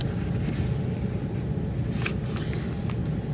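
A square of white paper being folded by hand and its crease pressed flat against a countertop: faint rustling and sliding, with a few small ticks in the second half.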